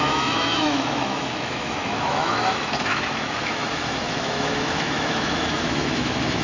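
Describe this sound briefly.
Sport motorcycle engines revving hard and repeatedly, their pitch climbing and falling with the throttle as the bikes are held up on wheelies. More than one bike runs at once, their engine notes overlapping.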